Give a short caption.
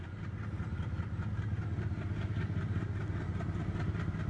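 Several ALCO WDG-3A diesel locomotives working in multiple at the head of a freight train.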